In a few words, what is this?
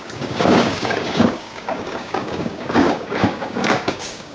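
clattering objects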